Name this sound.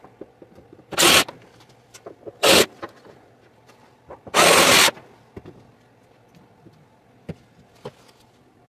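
power tool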